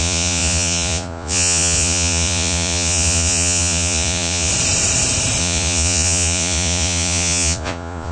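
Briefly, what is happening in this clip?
Airbrush spraying paint.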